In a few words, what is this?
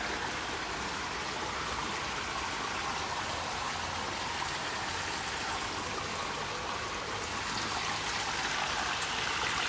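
water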